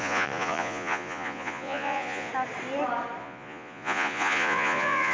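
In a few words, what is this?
paper bag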